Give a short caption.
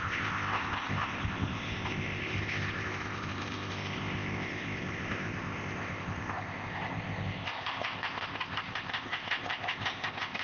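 Diesel engines of heavy dump trucks and excavators running.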